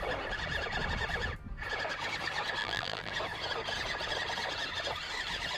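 Electric motor and gear train of a 1:12 scale RC crawler truck (LDRC LD-P06 Unimog) whining under heavy load as it is driven hard up a rocky climb, the throttle easing off briefly about half a second and one and a half seconds in.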